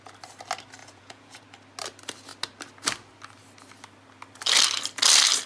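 Pull-cord hand food chopper crushing cashews and almonds: a few quick pulls near the end set the blades spinning, and the nuts rattle and crunch against the plastic bowl. Before that, only a few faint clicks from handling the bowl.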